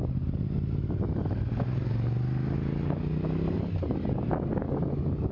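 2006 Honda RC51 (VTR1000R) V-twin with an Akrapovic exhaust riding past at speed. Its note rises as it closes in, then drops as it goes by about two-thirds of the way through.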